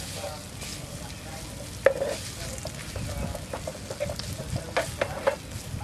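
Strips of ginger sizzling in oil in a frying pan while a spatula scrapes and taps against the pan as they are stirred, with one sharper knock about two seconds in.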